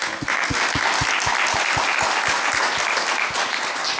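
Congregation applauding: a burst of many hands clapping that starts just after the opening and begins to die away at the end.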